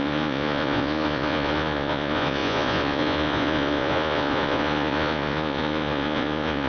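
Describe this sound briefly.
Claas Jaguar 950 self-propelled forage harvester running steadily under load while chopping maize: a steady engine drone over a dense rushing noise.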